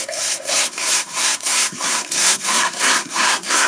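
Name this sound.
hand saw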